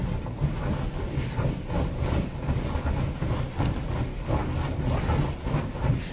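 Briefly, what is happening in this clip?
Hand milking of a Gir cross cow: milk squirting from the teats into a steel bucket in a quick, continuous run of short squirts, over a steady low rumble.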